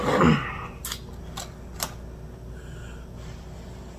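Close-up eating sounds of spicy instant noodles: a short breathy mouth sound with a falling voiced tone at the start, then three sharp wet smacking clicks of chewing.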